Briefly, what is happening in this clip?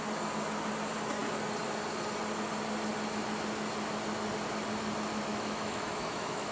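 Steady mechanical drone: a constant low hum over an even rushing noise, unchanging throughout.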